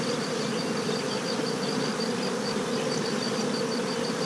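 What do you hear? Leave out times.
Italian honey bees buzzing over an open hive: a steady, even hum.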